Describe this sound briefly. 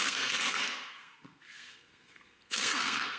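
Metal parts of a Porsche 915 manual gearbox being handled during teardown.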